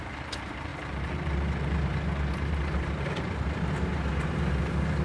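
Excavator's diesel engine running with a steady low hum, growing louder about a second in.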